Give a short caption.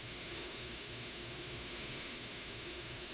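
Central Machinery ultrasonic cleaner running a cleaning cycle on reel parts in solution.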